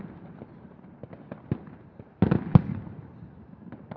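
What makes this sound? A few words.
fireworks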